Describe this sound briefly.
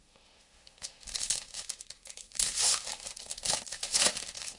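A foil trading-card pack being torn open.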